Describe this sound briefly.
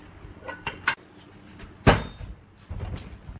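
Irregular metallic clanks and knocks as the parts of a wood lathe are handled and adjusted, the tailstock being set on the bed.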